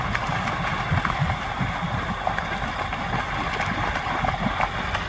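Wind rumbling on the microphone in uneven gusts over a steady outdoor hiss.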